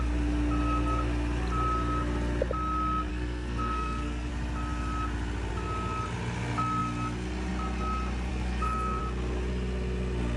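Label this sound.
excavator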